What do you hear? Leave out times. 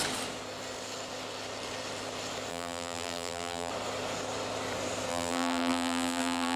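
Stud welds being fired one after another with a stud welding gun.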